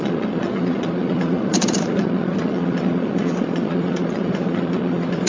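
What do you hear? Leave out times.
Small clicks and taps of brass clock-movement parts being handled as the strike-train wheels are re-meshed, with a few louder metallic clinks, over a steady low hum.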